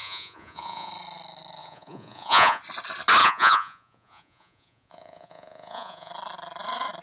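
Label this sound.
dog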